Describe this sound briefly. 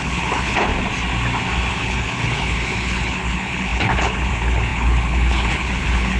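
Sany crawler excavator's diesel engine running steadily under hydraulic digging load in mud.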